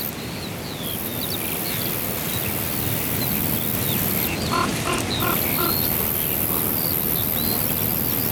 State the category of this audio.
Soundscapes > Nature